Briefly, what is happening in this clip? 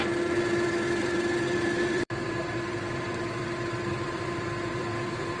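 Steady machine hum with a constant tone.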